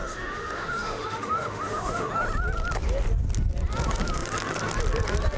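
A flock of waterbirds honking over and over in quick, wavering calls, with a short break about two and a half seconds in.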